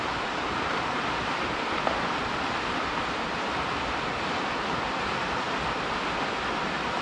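A steady rushing hiss, like air blowing, with one faint click about two seconds in.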